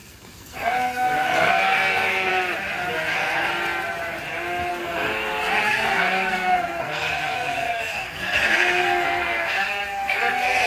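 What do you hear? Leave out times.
A flock of sheep bleating at feeding time, many overlapping calls almost without a break.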